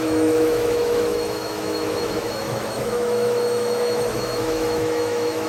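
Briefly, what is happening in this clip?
Bagless upright vacuum cleaner running steadily with a high motor whine as it is pushed back and forth over a rug sucking up fluff, with a few short clicks and knocks along the way.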